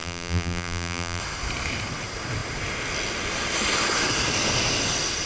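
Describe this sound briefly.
Surf washing up the beach with wind rumbling on the microphone.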